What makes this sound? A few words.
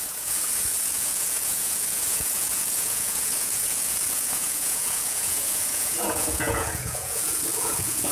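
water tap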